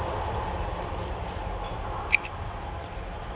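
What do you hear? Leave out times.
An insect, cricket-like, chirping in a fast, even, unbroken pulse, over the low rumble of road traffic slowly fading away.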